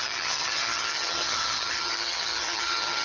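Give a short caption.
Corded electric drill spinning a polycarbide abrasive disc pressed against a steel griddle top, grinding rust down to bare metal: a steady scouring noise with a thin, even motor whine.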